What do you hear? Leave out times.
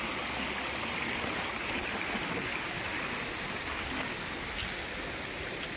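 Mountain trout stream running steadily.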